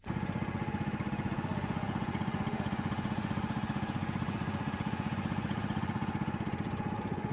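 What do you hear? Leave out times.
Small boat engine of an outrigger boat running steadily under way, with a fast, even pulsing beat.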